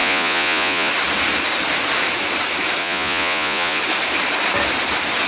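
Rain drumming steadily on a corrugated metal (tôn) roof, a constant hiss. One short knock about four and a half seconds in.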